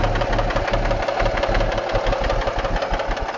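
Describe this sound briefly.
1988 International dump truck's inline-six Cummins diesel idling steadily.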